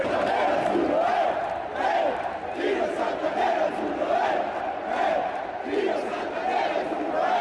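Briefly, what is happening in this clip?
Stadium crowd of football fans singing and cheering together, celebrating a goal.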